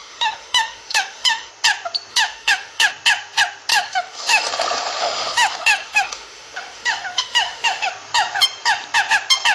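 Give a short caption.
American coots calling.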